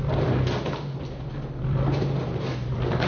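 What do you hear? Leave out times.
Vehicle driving.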